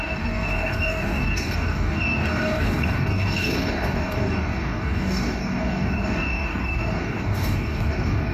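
Open-top Blackpool Boat tram running slowly toward the listener on the street rails, a low rumble under a thin high squeal from the wheels that comes and goes. There is a single sharp clack about three and a half seconds in.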